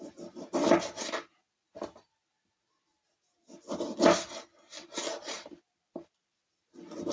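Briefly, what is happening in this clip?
A knife sawing through a tomato against a bamboo cutting board in short bursts of rasping strokes with silent pauses between slices.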